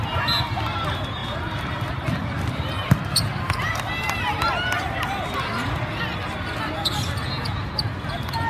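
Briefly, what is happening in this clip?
Volleyball rally on an indoor sport court: many short rising-and-falling squeaks of players' shoes on the court surface.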